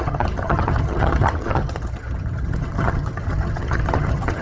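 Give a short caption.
Specialized Turbo Levo SL electric mountain bike ridden over a rough trail: tyres on dirt and rock with an irregular clatter of rapid knocks and rattles from the bike, over a steady low rumble.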